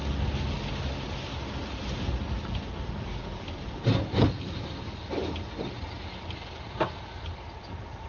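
Steady tyre and road noise on a wet road, heard from inside a car with the rain. About four seconds in come two loud bangs close together as a container lorry crashes across the road, followed by a few softer knocks.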